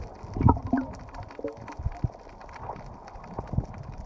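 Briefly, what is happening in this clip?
Muffled underwater sound heard through a camera housing: irregular low thumps and knocks from water moving against the housing.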